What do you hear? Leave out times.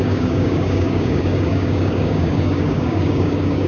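Heavy-equipment diesel engine running steadily at idle, an even low hum with no change in pitch.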